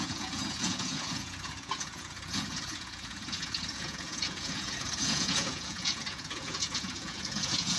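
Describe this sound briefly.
Several farm tractors' diesel engines running under load while pulling rotavators through the soil, a steady engine noise mixed with the clatter of the tilling blades.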